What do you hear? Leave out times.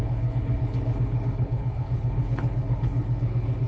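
Fishing boat's engine and deck machinery running steadily close by.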